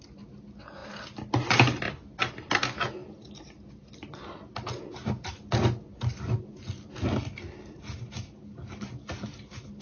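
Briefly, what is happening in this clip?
White plastic spoon stirring and scraping inside a plastic cup of vanilla pudding and cookie crumbles: scattered clicks and short scrapes, a few of them louder.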